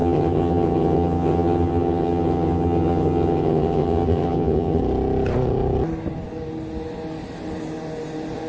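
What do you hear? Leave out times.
Honda CBR600 F4i's inline-four engine running at a steady engine speed as the bike rolls along.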